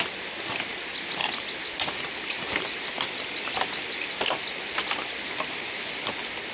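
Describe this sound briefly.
Footsteps on a woven bamboo footbridge.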